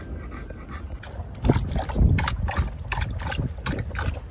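A bully-breed dog panting, then about one and a half seconds in it starts lapping water noisily from a plastic tub, with quick, splashy laps.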